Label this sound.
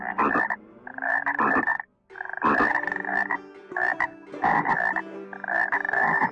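frog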